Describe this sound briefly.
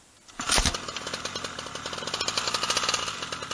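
Pocket bike's small two-stroke engine running.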